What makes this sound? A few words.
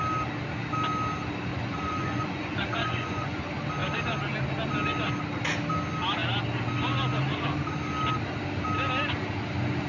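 backup alarm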